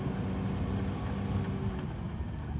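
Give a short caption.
CAT D6R crawler bulldozer's diesel engine working under load while pushing dirt.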